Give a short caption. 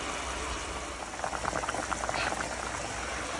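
Chicken adobo simmering in a pan, a steady bubbling hiss.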